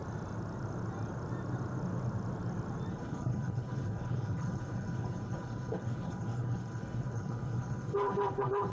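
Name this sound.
car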